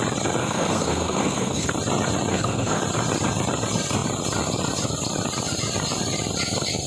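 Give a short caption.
Band saw ripping a mahogany plank, a dense cutting noise over a steady high whine.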